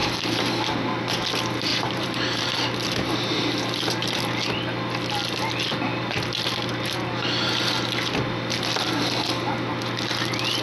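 Potato masher squishing boiled potatoes in a plastic bowl, with irregular clicks and knocks as the masher strikes the bowl.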